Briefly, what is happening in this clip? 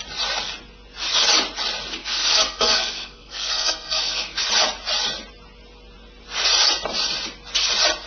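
Hand plane with a freshly sharpened and reset iron being pushed over wood in test strokes.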